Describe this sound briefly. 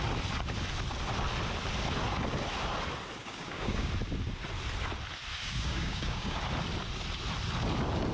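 Wind rushing over the camera's microphone while a splitboard slides and carves down a snow slope. It is a steady, loud rushing noise that dips briefly a few times.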